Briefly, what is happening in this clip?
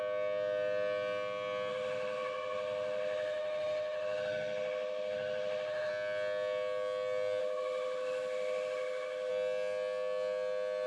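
Federal Signal Thunderbolt 1000T siren, fitted with a dual-tone chopper, sounding a steady alert as two held tones at once while its horn rotates.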